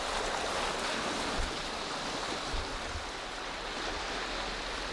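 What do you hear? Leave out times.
Jeep Wrangler driving slowly along a dirt forest trail.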